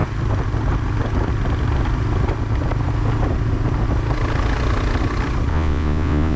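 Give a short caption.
Dual-sport motorcycle running steadily at road speed, its engine note under a heavy, constant low wind rumble on the microphone.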